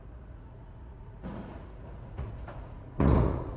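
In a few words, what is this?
beer keg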